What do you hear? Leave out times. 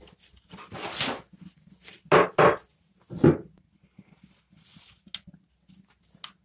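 Hands handling a vacuum cleaner's plastic housing, motor and wiring during reassembly: scattered small clicks and rustles.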